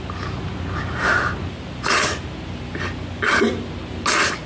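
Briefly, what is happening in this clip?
A man sobbing.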